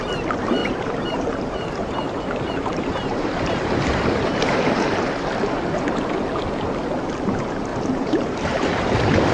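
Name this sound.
ocean waves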